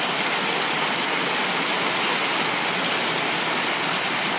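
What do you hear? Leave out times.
Fast-flowing creek rushing over rocks in whitewater rapids: a steady, even rush of water.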